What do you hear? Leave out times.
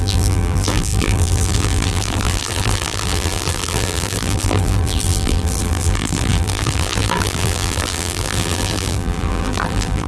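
Gym chalk being crushed and crumbled by hand: irregular crunchy crackles and crumbles of powdery chalk, with a low steady hum underneath.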